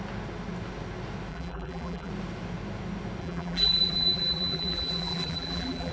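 A single high, pure ringing tone from a struck small piece of metal starts a little past halfway and holds, slowly fading, over a steady low hum.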